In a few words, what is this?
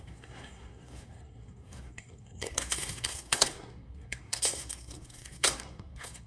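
stapler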